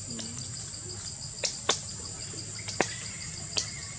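Steady high-pitched insect chorus with a rapid pulsing trill under it, punctuated by a few sharp clicks.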